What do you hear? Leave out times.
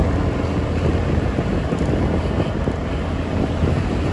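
Steady wind rushing and buffeting over the microphone while travelling along a street, with a low rumble of traffic underneath.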